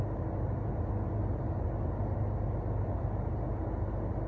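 Paint booth ventilation running: a steady low rumble with a faint hiss over it.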